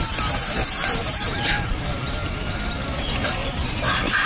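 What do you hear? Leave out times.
Hand balloon pump pushing air into a latex balloon, each stroke a short hiss.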